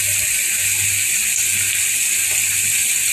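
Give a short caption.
Anchovies and pea eggplant sizzling in oil in a frying pan: a steady high hiss with small scattered crackles.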